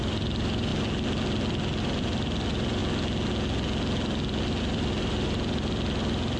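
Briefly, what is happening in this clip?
Yak-3 fighter's piston engine droning steadily in flight, heard from inside the cockpit, with no change in pitch or power.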